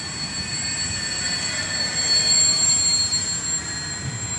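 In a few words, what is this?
model airplane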